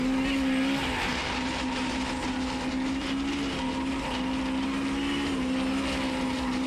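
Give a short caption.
Toyota AE86 Corolla with a BEAMS four-cylinder engine, drifting on a wet track.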